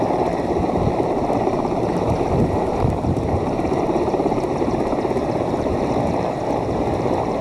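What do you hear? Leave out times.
Mil Mi-8-type transport helicopter running on the ground with its rotors turning: a steady rushing noise with the rotor wash buffeting the microphone.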